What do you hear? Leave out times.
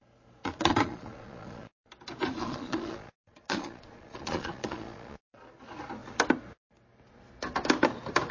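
Skincare jars, tubes and bottles being set down and slid onto the plastic grid shelves of a mini fridge.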